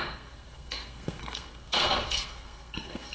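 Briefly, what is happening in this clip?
Irregular metallic clinks and clanks, some ringing briefly, as brake shoes and their hardware are fitted by hand on a heavy truck's front axle.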